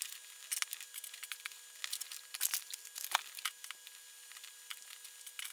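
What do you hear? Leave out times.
Tiny plastic nano building bricks clicking and scraping as they are pressed together by hand, in a run of short, irregular clicks and scratchy rustles, with the paper instruction sheet rustling among them.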